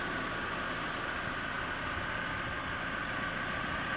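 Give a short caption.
A 2005 Dodge Neon's 2.0-litre four-cylinder engine idling steadily.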